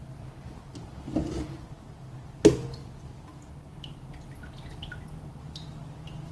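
A steel pot handled in a stainless-steel sink: a brief shuffle, then one sharp metal knock about two seconds in, followed by scattered light drips of water.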